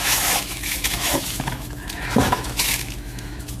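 Wrapping paper being handled and unwrapped: several stretches of crinkling and rustling, with one short, sharp knock a little past halfway.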